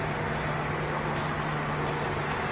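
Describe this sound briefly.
A farm tractor's engine drones steadily.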